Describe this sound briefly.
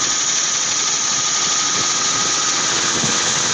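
1973 Dodge Dart's slant-six engine running, newly brought back to life, with a steady hum under a broad hiss.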